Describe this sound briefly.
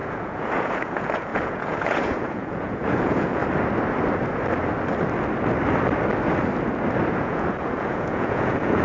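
Wind buffeting a helmet-mounted camera's microphone during a run down a powder-covered ski trail, mixed with the steady hiss of sliding through fresh snow; the rushing noise swells and eases with the turns.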